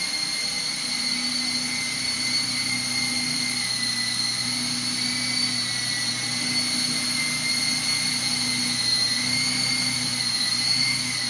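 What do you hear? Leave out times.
Small indoor RC helicopter's electric motor and rotor whining steadily in flight, its pitch wavering slightly.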